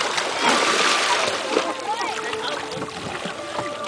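Water splashing as a swimmer kicks at the surface, loudest in the first two seconds, with faint voices calling in the background.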